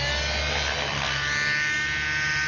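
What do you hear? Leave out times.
Nitro-powered Velocity 50 RC helicopter's small two-stroke glow engine and rotor blades running at a steady high pitch.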